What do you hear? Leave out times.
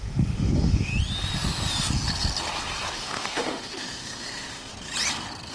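Radio-controlled cars running on asphalt, their motors whining and gliding up and down in pitch as they speed up, slow and pass.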